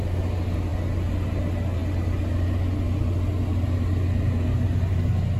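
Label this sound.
tractor engine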